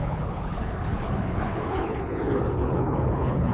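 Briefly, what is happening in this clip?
Jet aircraft flying past.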